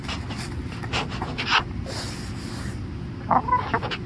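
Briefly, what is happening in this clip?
Broody Welsummer hen giving short, sharp clucks at intervals.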